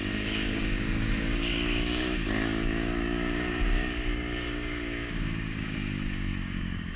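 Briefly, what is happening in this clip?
Dirt bike engine running under way, its note climbing and dropping several times as the rider opens and closes the throttle. Stones and the bike's chassis clatter and knock over the rough gravel track.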